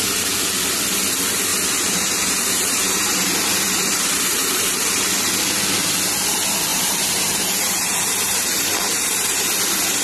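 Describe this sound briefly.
Ryobi 1800 PSI electric pressure washer running with its trigger held.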